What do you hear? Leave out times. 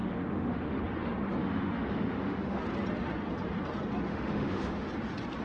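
A formation of twin-engine piston transport planes, Douglas C-47 Dakotas, droning steadily overhead.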